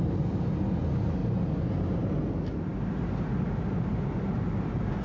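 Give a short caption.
Steady cabin noise inside an Airbus A330-200 in cruise: a low drone of airflow and engines.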